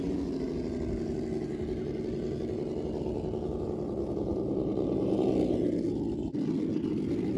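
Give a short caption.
Brushless motor and gear drivetrain of a Traxxas TRX-4 Tactical Unit RC truck running on sand, its pitch rising and falling with the throttle.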